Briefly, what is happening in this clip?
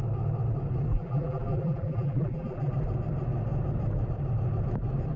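Onewheel electric board riding on asphalt, heard from a camera mounted low on the board: a steady low hum and rumble of the motor and tyre on the road, with car traffic around it.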